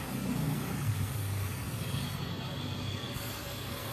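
Air compressor running steadily, a low motor rumble with an even hiss.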